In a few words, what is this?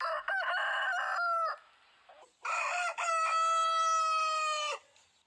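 rooster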